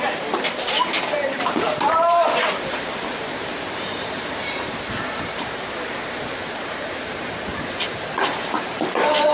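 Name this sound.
tennis ball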